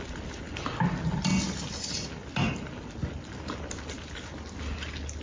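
Sugar syrup ladled from a steel ladle over freshly baked baklava in an enamel tray: a brief soft sizzle where the syrup hits the pastry, and a sharp clink of the ladle.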